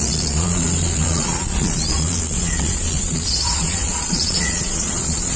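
Outdoor garden ambience: a steady high-pitched insect drone, with a few faint short bird chirps over a low rumble.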